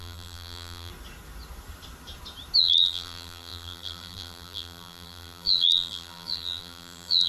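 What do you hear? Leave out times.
American goldfinch calling.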